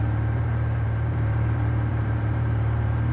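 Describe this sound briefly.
A Cessna 172's piston engine and propeller running steadily in level flight, heard from inside the cabin as a constant low drone.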